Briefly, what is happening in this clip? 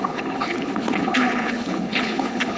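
Tennis rally on a clay court: a few sharp pops of the ball struck by rackets.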